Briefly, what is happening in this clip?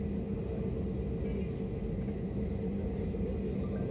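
Steady hum of an airliner's jet engines at idle, heard from inside the cabin as the plane taxis slowly onto its stand. There is a constant low rumble with a couple of steady droning tones and no changes in pitch or level.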